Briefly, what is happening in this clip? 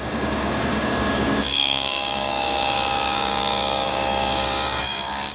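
Table saw fitted with a quarter-inch dado blade, running and cutting a groove for a drawer bottom along a plywood drawer part.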